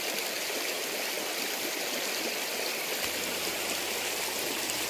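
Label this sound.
stream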